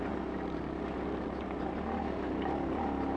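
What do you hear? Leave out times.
Dirt bike engine running under way, revving up and down with the throttle.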